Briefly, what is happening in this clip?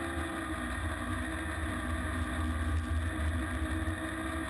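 Vehicle engine running as it drives through snow, its pitch rising and falling again and again with speed, under a loud steady low rumble of wind on the exposed microphone.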